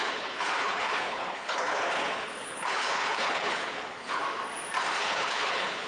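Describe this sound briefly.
Automatic livestock draft gate swinging open and shut again and again at speed.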